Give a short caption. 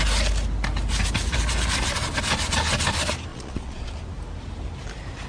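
A brush scrubbing rapidly and repeatedly across a woven wicker planter, scraping off its worn, flaking finish.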